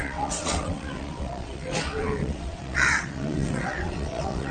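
A crow cawing faintly, two single caws about three seconds apart, with a few faint clicks between them.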